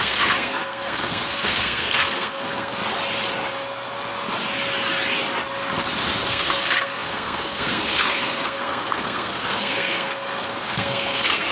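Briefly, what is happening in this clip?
Handheld vacuum running with a steady motor whine as it is worked into a shag rug, sucking up dumped lint and crunchy crumbs, with repeated bursts of crackling and rattling as debris is pulled in.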